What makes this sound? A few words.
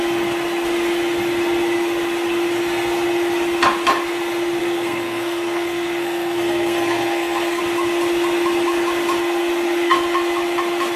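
hand mixer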